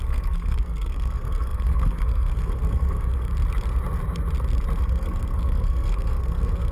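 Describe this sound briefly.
Steady, loud rumble and rattle of a dog scooter rolling fast over a dirt and gravel track, picked up by a camera mounted on its handlebar.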